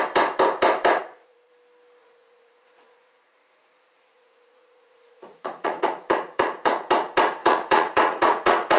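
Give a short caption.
Tool knocking at an electrical box on a wooden wall stud.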